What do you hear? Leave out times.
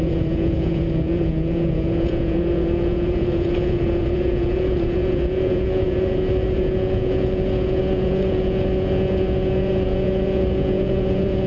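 Volkswagen Rabbit GTI engine running hard at steady high revs, heard from inside the cabin while ice racing on studded tires.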